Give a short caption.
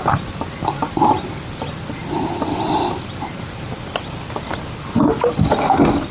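Handling noises as gloved hands unhook a giant freshwater prawn from the line and hold it over a mesh keep basket: scattered small clicks and rustles.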